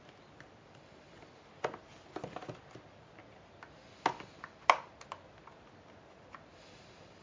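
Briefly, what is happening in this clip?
Plastic clips of a Google Nexus 7 (2012) tablet's back cover snapping loose one after another as a pry tool and fingertips work along the edge: a scatter of sharp clicks.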